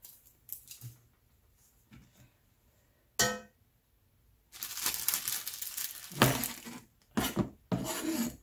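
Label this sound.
plastic bag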